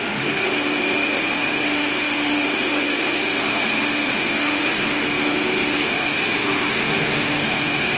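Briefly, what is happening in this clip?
Automatic edible oil filling machine running.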